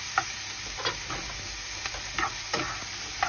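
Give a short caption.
Sliced mushrooms and chopped onion sizzling as they sauté in a nonstick frying pan. Irregular sharp scrapes and taps come from a spatula stirring them against the pan.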